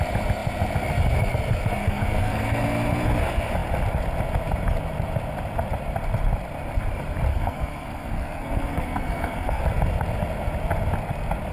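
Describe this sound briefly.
Motorcycle engine running as the bike is ridden along a gravel road, a steady rumble under a haze of noise, its pitch rising briefly several times as the throttle is opened.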